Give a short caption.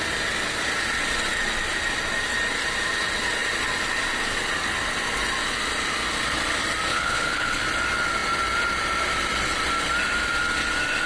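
Honda XR250 dirt bike's air-cooled single-cylinder four-stroke engine running under way on a dirt road, a thin whine whose pitch dips and climbs a few times over a steady rushing noise.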